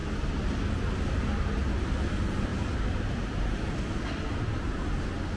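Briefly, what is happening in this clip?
Steady city street traffic: vehicles running and passing, with a constant low rumble.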